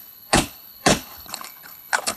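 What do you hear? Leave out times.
Chopping.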